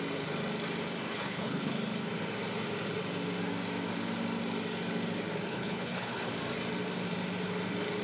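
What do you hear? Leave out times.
Antique farm tractor's engine running steadily at low speed, with no revving.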